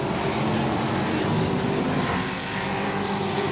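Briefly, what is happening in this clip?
A field of short-track race trucks running laps. The engine noise is loud and continuous, swelling and easing as the pack goes around the oval.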